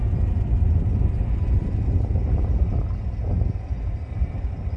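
Car driving along a street: a steady low rumble of engine and road noise.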